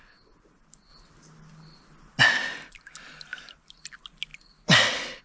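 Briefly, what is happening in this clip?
A person wading neck-deep through water: splashing and dripping water with a series of sharp, gasping breaths.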